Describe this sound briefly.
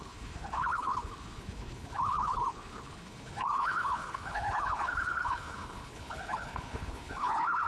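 Several common loons giving tremolo calls: rapid quavering laughs, repeated over and over and overlapping at slightly different pitches. The tremolo is the loon's alarm call, given here during the upright 'penguin dance' display.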